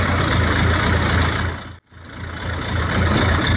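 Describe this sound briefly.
ACE 12XW mobile crane's engine running steadily while its boom is raised.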